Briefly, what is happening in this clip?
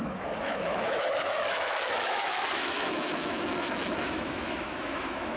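Dassault Rafale C fighter jet in display flight.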